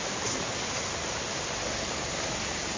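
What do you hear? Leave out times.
Muddy rainwater gushing and splashing through a roadside culvert grate as leaves and debris are raked off it, with rain falling.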